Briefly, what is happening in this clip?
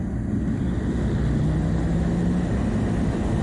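Diesel locomotive approaching and passing close.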